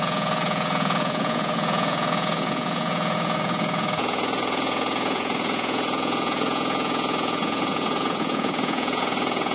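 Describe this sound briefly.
Single-cylinder air-cooled engine of a Breckner mini excavator running steadily with a knocking beat.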